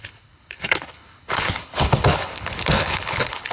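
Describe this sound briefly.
Clear plastic stationery packaging crinkling and tearing as hands open it, in irregular spells with short quiet gaps between.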